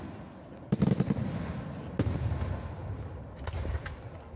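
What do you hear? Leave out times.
Aerial firework shells from a Senatore Fireworks display bursting in quick succession.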